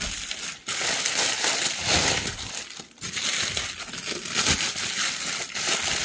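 Packing material crinkling and rustling by hand as a wrapped item is unwrapped, coming and going with short pauses.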